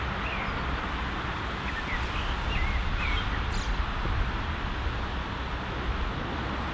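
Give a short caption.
Small birds chirping in short scattered phrases over steady outdoor background noise with a low rumble.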